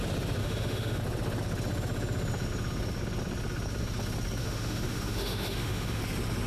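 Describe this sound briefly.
A motor vehicle's engine running steadily with a fast, even pulsing, heard from on board as it moves slowly along a street.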